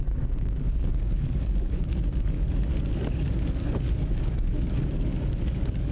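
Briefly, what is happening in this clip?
Rain on a car's windscreen and roof heard from inside the cabin, over the car's engine and road rumble.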